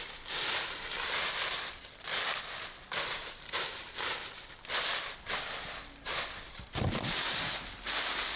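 Dry leaf litter and forest debris rustling and crunching in a string of short scrapes as it is raked and piled up. A single low thud a little before seven seconds in is the loudest sound.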